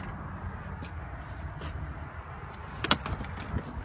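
The truck's 6.7-litre Cummins diesel idling with a steady low rumble, with one sharp click about three seconds in.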